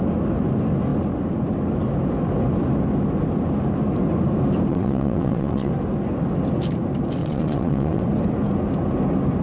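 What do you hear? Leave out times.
Airliner cabin noise: a steady low roar from the engines and airflow.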